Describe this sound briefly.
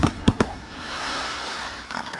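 Fireworks display: aerial shells bursting in quick successions of bangs.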